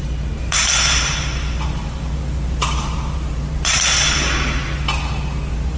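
Altar bells rung at the elevation of the chalice after the consecration: two clear rings about three seconds apart, each shimmering and fading over about a second, with fainter strikes in between.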